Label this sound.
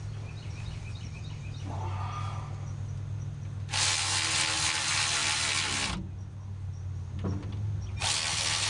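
power tool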